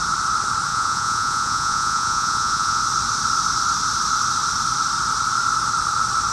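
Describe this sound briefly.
Chorus of cicadas calling in a steady, unbroken drone at one constant pitch, with a fainter, higher hiss above it.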